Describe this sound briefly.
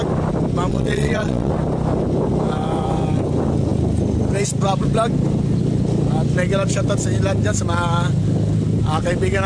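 A man talking over the steady running of a motorcycle engine while riding, with road noise underneath.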